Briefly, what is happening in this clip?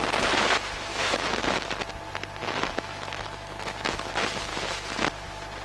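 Irregular crackling and popping in clusters over a steady electrical hum, the kind of noise found on the soundtrack of an old film transfer.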